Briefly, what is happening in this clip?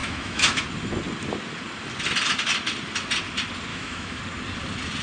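SM42 diesel shunting locomotive running steadily at low speed while hauling a string of open coal wagons, with occasional clanks and knocks from the wagons and their couplings.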